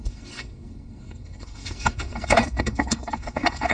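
Ribbed plastic vacuum hose, its end coated in adhesive, being twisted and screwed into its plastic port. After about two seconds of quiet there is a quick, irregular run of plastic clicks and scraping, with one sharp, loud click about halfway through.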